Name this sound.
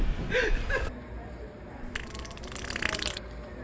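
fake fart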